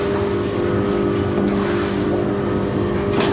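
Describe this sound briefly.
A long wooden oven peel scraping and knocking against the metal sheet at the mouth of a stone oven as flat pide dough is slid in. There are a few scattered scrapes and taps over a steady hum.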